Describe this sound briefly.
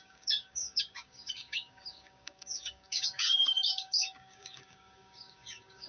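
Small birds chirping.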